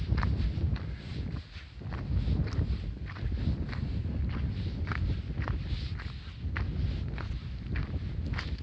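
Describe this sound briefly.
Footsteps crunching on a stony gravel trail at a steady walking pace.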